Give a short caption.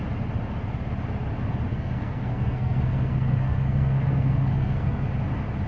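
Volvo crawler excavator's diesel engine and hydraulics running steadily while it works scrap.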